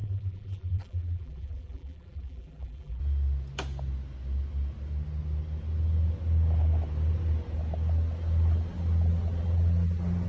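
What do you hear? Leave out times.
2009 Harley-Davidson V-Rod Night Rod Special's V-twin running through an Akrapovic exhaust.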